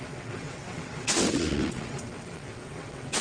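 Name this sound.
rifle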